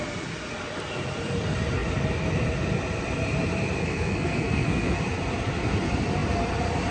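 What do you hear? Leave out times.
Electric commuter train, likely on the Seibu Ikebukuro Line, running past close by.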